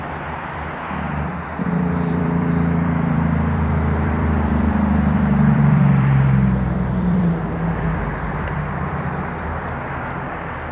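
Steady road-traffic noise from a busy multi-lane highway. A heavier vehicle's engine hum swells about two seconds in, sinks slightly in pitch as it passes, and fades out by about eight seconds.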